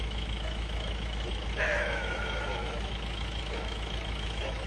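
A vehicle engine idling with a steady low hum. About one and a half seconds in there is a single cry, about a second long, that falls in pitch.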